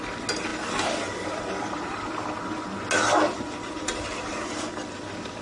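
Spoon stirring a spice mixture in a cooking pot over low sizzling, with a few light clicks and one louder knock of the utensil against the pot a little past two and a half seconds in.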